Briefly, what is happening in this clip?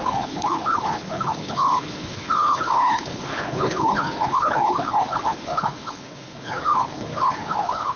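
Young Australian magpie singing.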